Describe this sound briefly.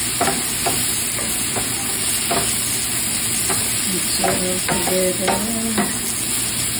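Diced ham and vegetables sizzling in a nonstick frying pan as a wooden spoon stirs them, with frequent light clicks and scrapes of the spoon against the pan.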